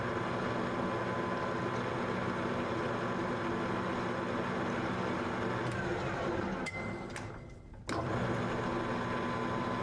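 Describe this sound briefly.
Clanks and clicks of the lathe's levers being set.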